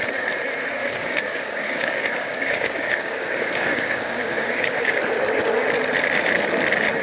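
Plarail battery-powered toy train running on plastic track, heard from a camera riding on it: the steady whir of the small motor and gearbox with scattered small clicks.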